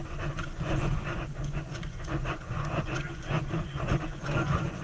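Footsteps of a group of people walking along a walkway, irregular short taps over a steady low hum.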